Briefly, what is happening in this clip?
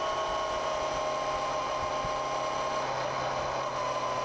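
Motorcycle engine running at road speed, heard up close beside the rear wheel, with a steady whine whose pitch shifts a few times as the revs change.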